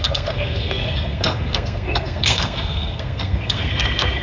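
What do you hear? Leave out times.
Ratchet spanner clicking in repeated strokes as it turns the forcing screw of a gear puller, drawing the crank off a rice transplanter.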